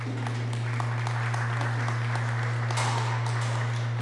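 Audience applauding, many hands clapping steadily for a few seconds, over a steady low hum.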